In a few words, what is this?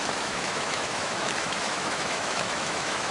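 rain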